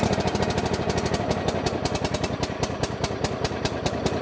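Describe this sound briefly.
Craftsman GT5000 riding lawn mower's engine running steadily just after starting, with an even, rapid firing beat.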